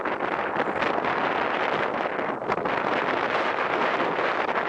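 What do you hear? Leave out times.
Steady rush of wind buffeting the microphone on a moving land sailer, mixed with the rumble of its wheels rolling over the dry lake bed's cracked clay, swelling in several gusts.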